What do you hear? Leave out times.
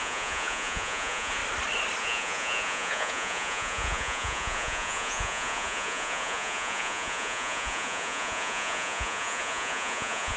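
Shallow rocky stream running steadily, with a few sharp clicks and some soft low thumps along the way.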